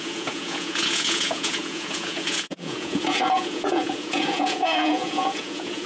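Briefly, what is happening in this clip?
A pack of dogs eating together, with wet chewing and lapping, while a metal ladle clinks against a pot.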